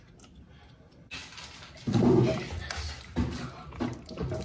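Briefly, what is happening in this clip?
Silicone whisk mixing soft butter, sugar and vanilla in a glass bowl.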